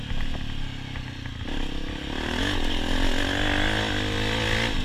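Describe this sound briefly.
Honda CRF250F dirt bike's single-cylinder four-stroke engine being ridden hard, revving up and dropping back again and again as the throttle opens and closes.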